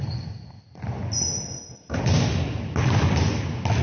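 Basketballs bouncing on a hardwood gym floor, a series of knocks, with a few short high squeaks of sneakers on the court.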